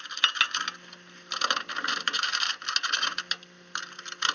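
Ratchet driver with an 8 mm socket clicking rapidly as the furnace inducer motor's mounting bolts are turned out, with small metallic clinks. The clicking is densest in the middle.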